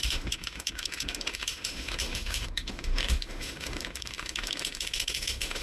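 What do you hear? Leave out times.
Ratchet of a torque wrench clicking rapidly in bursts as the valve cover bolts on a Rotax engine are run down and tightened, with short pauses between bursts. A few sharper single clicks stand out.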